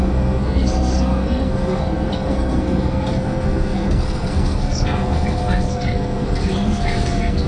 Sound effects > Vehicles
2007 New Flyer D40LFR Transit Bus #1 (MiWay 0729)
I recorded the engine and transmission sounds when riding the Mississauga Transit/MiWay buses. This is a recording of a 2007 New Flyer D40LFR transit bus, equipped with a Cummins ISL I6 diesel engine and Voith D864.5 4-speed automatic transmission. This bus was retired from service in 2025.
transit, flyer, voith, d40lf, engine, truck, mississauga, isl, miway